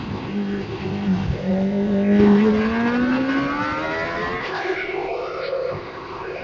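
Honda CBR1000RR-R Fireblade SP superbike's inline-four engine heard on board under way. The engine note dips slightly, then climbs steadily for about four seconds under acceleration, loudest about two and a half seconds in, and drops about five and a half seconds in. A steady rush of wind on the microphone runs beneath it.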